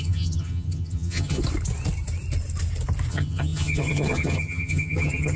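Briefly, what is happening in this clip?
Ducklings and goslings peeping, many short repeated calls, with two longer rapid trills, over scattered splashes and pattering and a steady low hum.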